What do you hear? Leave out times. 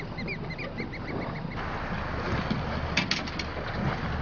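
Boat's Yamaha 60 outboard motor idling under wind and water noise.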